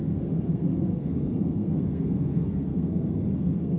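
Steady, even cabin rumble of an Airbus A320 climbing out after takeoff: jet engines and airflow heard from a window seat.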